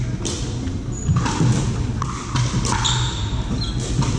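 Pickleball paddles hitting the plastic ball in a rally: several sharp pops spread through a few seconds, echoing in a large gym, with short high sneaker squeaks on the hardwood floor.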